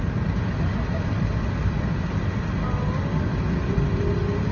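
Steady low rumble inside the cabin of a Qantas Airbus A380 taxiing at low speed: its Rolls-Royce Trent 900 engines at taxi power and the wheels rolling, with faint voices of other passengers in the background.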